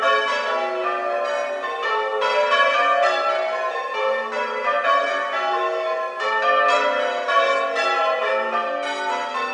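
Real recording of Marsham church's tower bells ringing changes: bells struck one after another in a steady, rapid, unbroken sequence, each stroke ringing on into the next.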